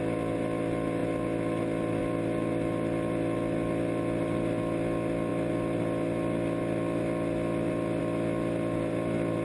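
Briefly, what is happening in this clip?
Honda CRF1000L Africa Twin's 998 cc parallel-twin engine running steadily while riding at highway speed, heard from on the bike.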